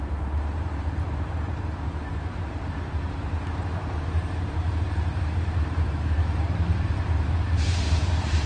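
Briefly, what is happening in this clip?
Diesel locomotives of a freight train, led by BNSF EMD SD60M No. 1409, approaching with a low engine rumble that grows steadily louder.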